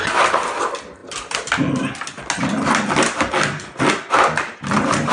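A dog paws and scrapes at a plastic ball-track toy on a tile floor: a run of short scratches and clatters. Between them come several short low dog grumbles.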